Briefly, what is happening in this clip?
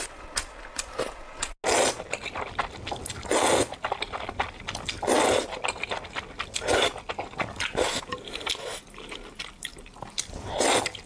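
Close-miked chewing of pork belly: wet, sticky mouth clicks and smacks.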